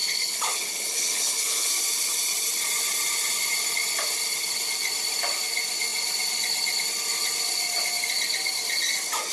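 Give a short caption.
Bandsaw running and cutting a thick block of glued-up wood along a curved line.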